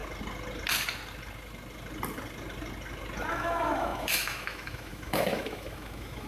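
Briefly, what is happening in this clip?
Jai alai ball (pelota) striking the fronton wall and court during a rally: five sharp cracks.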